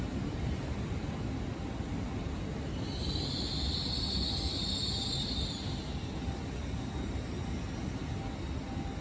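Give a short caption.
An LNER Azuma (Hitachi Class 800/801) train rolls slowly past along the platform with a steady low rumble.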